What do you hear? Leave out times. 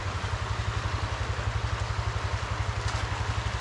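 A low engine rumbling at idle with an even, rapid pulsing.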